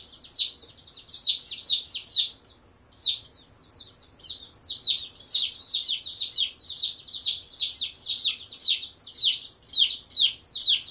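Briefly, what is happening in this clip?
A group of Black Australorp chicks peeping continuously.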